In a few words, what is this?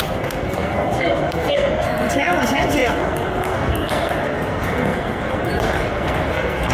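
table tennis ball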